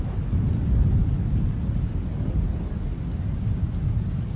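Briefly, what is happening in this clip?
Steady rain with rolling thunder.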